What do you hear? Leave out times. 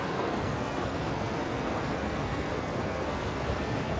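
Steady rush of flowing river water.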